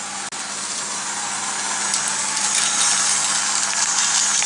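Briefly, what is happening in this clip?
Märklin H0 model freight train running on pressed-steel M-track, its wheels giving a steady rolling rattle full of fast clicks over the rail joints, with a steady low hum underneath.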